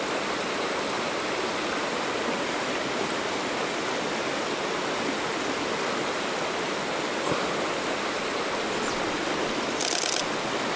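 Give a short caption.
Steady rush of the River Dart flowing nearby.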